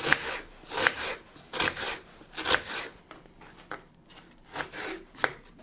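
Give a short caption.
Kitchen knife chopping onion on a wooden cutting board.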